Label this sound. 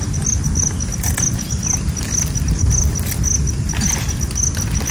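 cricket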